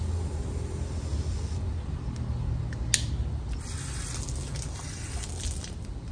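Water spraying steadily from a Truper garden hose spray nozzle onto grass. Two sharp clicks come about halfway through and near the end as the nozzle's spray-pattern dial is turned.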